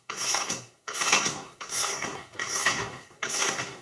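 A ratchet wrench clicks in repeated strokes, roughly one a second. It is tightening the nut on a threaded-rod puller that draws a bushing into a Snapper rear-engine rider's fender.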